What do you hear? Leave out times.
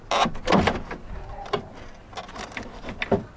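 Plastic bumper-cover clips and trim being pried with a plastic trim tool: irregular clicks, knocks and sharper snaps as the fascia is worked loose.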